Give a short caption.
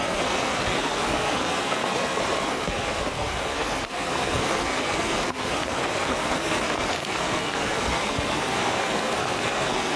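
Steady rain falling on rainforest foliage, an even hiss with no pauses.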